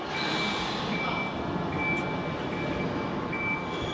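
Motion warning beeper on a mecanum-wheel omnidirectional mobile platform, sounding a repeating high beep about once every 0.8 s while the platform moves, over steady machine noise.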